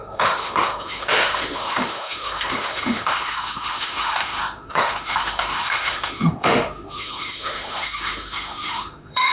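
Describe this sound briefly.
Steel spoon beating eggs with chopped vegetables in a small stainless steel bowl, scraping and clinking against the metal.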